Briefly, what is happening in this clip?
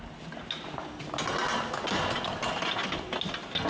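Steel cattle-pen gate being handled: the metal latch and bars clank and rattle in several bursts, with short metallic rings.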